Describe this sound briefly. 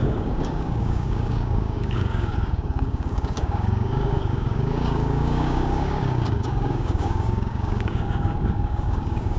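Motorbike engine running steadily while riding over a rough off-road track, under a constant low rumble with scattered clicks and rattles.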